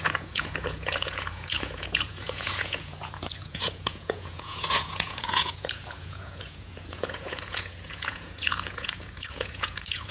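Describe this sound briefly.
Close-miked eating of gelatin dessert: soft chewing and irregular wet mouth clicks as spoonfuls are taken from a plastic spoon.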